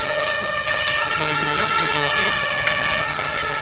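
A house roof fire burning, with a few faint crackles, over a steady held tone of several pitches that does not rise or fall.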